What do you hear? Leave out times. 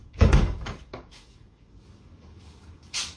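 A wooden door being opened and pushed shut: clicks and rattling.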